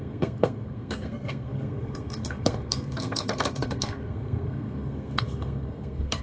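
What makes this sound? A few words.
table clatter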